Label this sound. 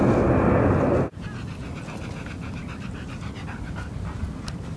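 dog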